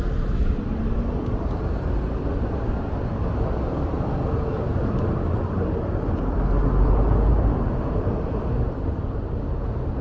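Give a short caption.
Street traffic: cars passing with steady road noise.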